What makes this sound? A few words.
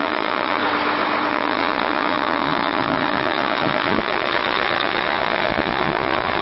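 engine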